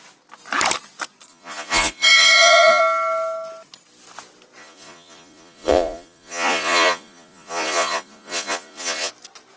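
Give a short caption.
A courier plant parcel being opened by hand: knocks, rustling and tearing of the packaging and tape, and a stretch of small crackles and clicks.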